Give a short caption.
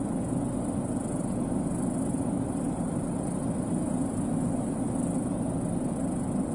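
New Holland CR10.90 twin-rotor combine harvester running steadily while harvesting barley: an even low drone with a steady high hiss over it.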